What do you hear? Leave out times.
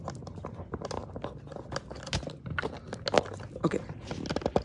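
Irregular small clicks, crackles and rustles of handling noise from fingers on the phone and clip-on microphone.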